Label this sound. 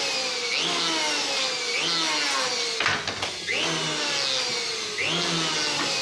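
electric planer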